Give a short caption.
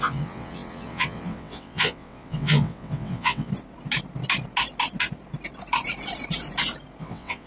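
Hair flat iron being clamped and worked through a section of hair.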